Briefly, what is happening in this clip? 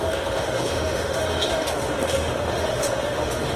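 Steady running of aquarium equipment: a low hum with a continuous watery hiss and scattered faint ticks, like a small pump or aeration bubbling in a fry tank.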